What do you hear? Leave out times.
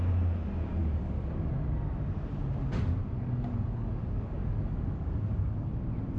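City street traffic.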